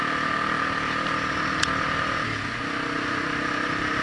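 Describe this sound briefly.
Vehicle engine running while driving, its pitch and loudness shifting as speed changes.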